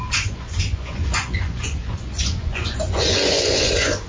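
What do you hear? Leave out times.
Chopsticks and a spoon clicking and scraping against ceramic bowls in scattered small clicks.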